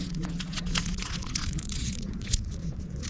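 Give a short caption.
Crinkling and crackling of a chocolate wrapper being handled, a dense run of small irregular sharp clicks.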